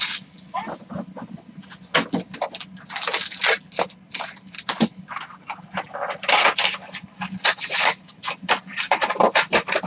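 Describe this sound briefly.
Plastic wrapping and packaging of a sealed box of football trading cards being torn open and crumpled by hand: a string of crackling, tearing rustles in bursts with short pauses.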